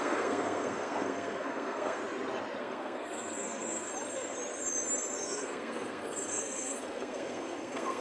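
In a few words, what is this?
traffic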